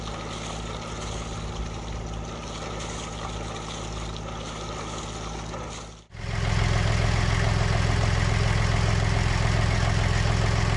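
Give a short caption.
Volvo Penta MD2030B three-cylinder marine diesel idling steadily, just started to test a newly replaced raw water pump seal.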